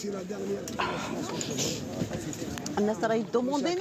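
People talking at a busy market stall, with a noisier stretch of rustle and mixed sound in the middle.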